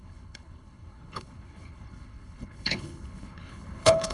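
Metal tongs clinking against a stainless steel sauce pot as chicken pieces are dipped in barbecue sauce: a few scattered clinks, the loudest near the end with a brief metallic ring, over a steady low background rumble.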